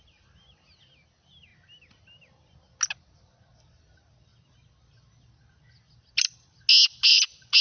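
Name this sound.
black francolin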